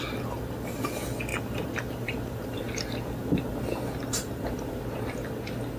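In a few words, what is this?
chewing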